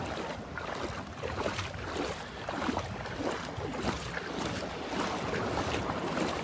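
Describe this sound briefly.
Small Gulf of Mexico waves lapping and washing at the shoreline, with a light breeze on the microphone.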